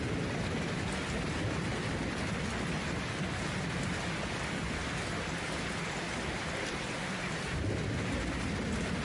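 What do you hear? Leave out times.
Steady heavy rain with thunder.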